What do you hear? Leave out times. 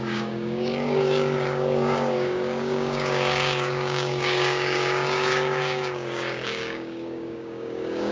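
Jet sprint boat engine racing hard.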